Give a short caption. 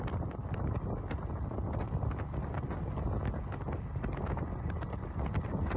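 Wind buffeting the microphone as it moves along, a steady low rumble broken by many scattered short clicks.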